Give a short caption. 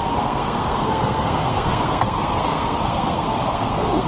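Steady, loud rush of water pouring over a spillway and churning through the shallow creek below.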